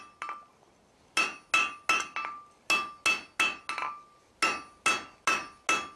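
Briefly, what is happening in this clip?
Hand hammer striking a red-hot bar of half-inch square mild steel on an anvil, chamfering its edges.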